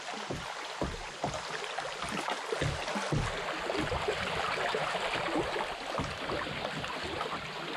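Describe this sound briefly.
Kayak drifting through a shallow creek riffle.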